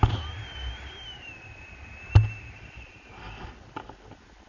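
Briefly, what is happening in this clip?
Air rushing over the camera microphone in paraglider flight, a steady low rumble.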